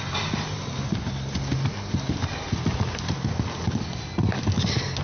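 Horse's hooves thudding on a dirt-and-grass arena at a canter, in a quick, uneven rhythm. The loudest cluster of hoofbeats comes about four seconds in, as the horse lands after clearing a rail jump.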